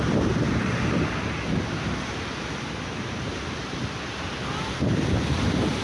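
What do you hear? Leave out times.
Ocean surf breaking and washing over shoreline rocks: a continuous rushing of waves, with wind buffeting the microphone.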